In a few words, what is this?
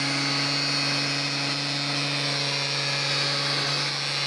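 scooter engine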